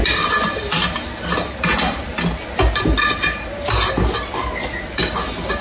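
Dishes and cutlery clinking and knocking as a table is set, a series of sharp clinks, some of them ringing briefly.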